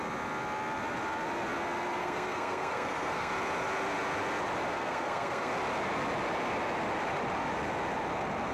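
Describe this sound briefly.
Sport motorcycle engine at track speed under heavy wind rush on a fairing-mounted camera.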